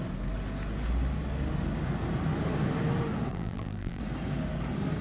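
Motor vehicle engine running with road noise, a steady low rumble whose pitch rises and falls a little a few times.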